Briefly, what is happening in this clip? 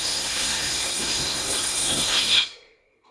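J-LD Tool cordless impact wrench hammering continuously in reverse at full power on a bolt tightened to 700 Nm, failing to break it loose.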